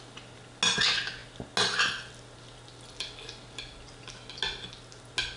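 Close-up eating sounds: two loud sharp mouth and utensil noises about a half and one and a half seconds in, then light clinks and scrapes of a fork against a ceramic bowl of chilli and rice.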